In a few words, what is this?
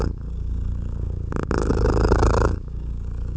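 cat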